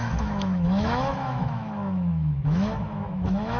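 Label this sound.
engine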